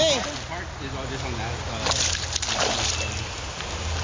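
A hooked smallmouth bass splashing at the surface of a river while being played on a rod, with sudden splashes about two and three seconds in, over a steady low rush of moving water.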